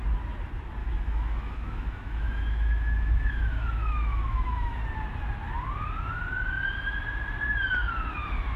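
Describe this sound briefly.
Heavy rain on a flooded road, a steady loud hiss.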